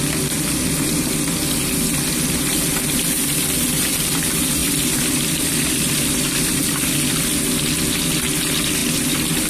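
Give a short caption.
Mackerel frying in a pan of hot oil.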